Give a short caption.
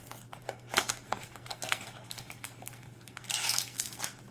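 Trading-card packs and cards being handled: irregular crinkling and rustling of pack packaging, with cards sliding and tapping against each other.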